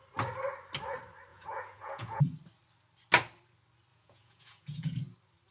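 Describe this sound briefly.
A steel wheelbarrow full of split firewood rolling over a tiled patio.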